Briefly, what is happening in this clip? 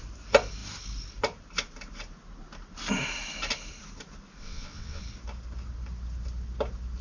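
Hands working on amplifier wiring connections.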